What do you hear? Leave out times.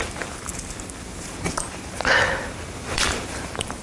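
Hammerstone striking a Swan River chert core.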